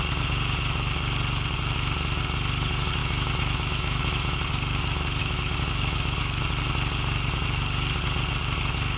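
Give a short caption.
Ecomax 12 HP walk-behind tiller's single-cylinder engine running steadily while its rotary tines dig into turf and soil.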